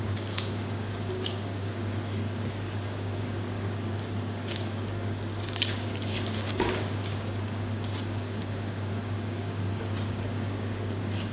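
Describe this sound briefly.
Knife cutting a white onion on a plastic cutting board: scattered short knocks of the blade and onion on the board.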